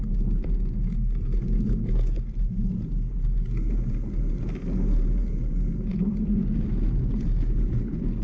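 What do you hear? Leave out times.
A mountain bike riding a trail, heard on the camera's microphone: a steady low rumble of wind and tyre noise, with scattered clicks and rattles.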